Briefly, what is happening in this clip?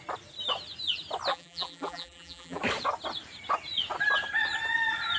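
Chicks peeping rapidly and without pause.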